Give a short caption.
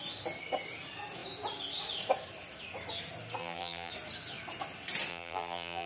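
Chickens clucking over a constant chatter of short, high-pitched chirps, with wing flapping.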